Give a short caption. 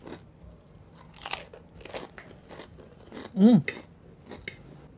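Close-miked eating sounds.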